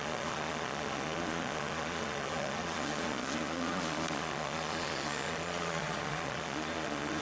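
A car engine idling with a steady low hum while stopped, as other vehicles' engines pass across in front, one falling in pitch as it goes by a little before three and a half seconds in. A single sharp click about three and a half seconds in.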